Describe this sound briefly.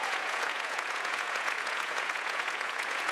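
Audience applauding: dense, steady clapping from many people.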